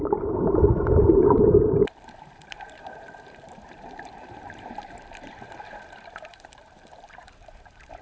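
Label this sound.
underwater water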